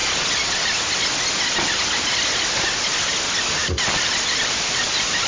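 Loud, steady static hiss filling the audio track, with a faint low thump about every two seconds.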